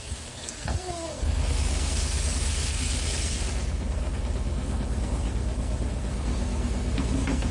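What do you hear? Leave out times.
Pressure cooker releasing its remaining steam.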